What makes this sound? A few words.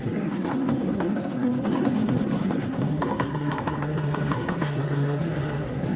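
scraping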